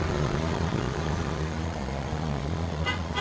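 Steady low rumble of street traffic, with two short beeps about three seconds in.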